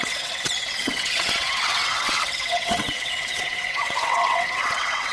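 Forest wildlife ambience: a steady high trill runs under repeated short calls, scattered chirps and a few sharp clicks.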